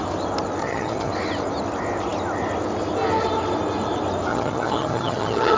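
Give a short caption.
Indian Railways express train sounding its multi-tone horn in several held blasts.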